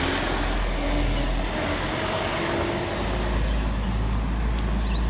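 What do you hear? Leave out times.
Road traffic.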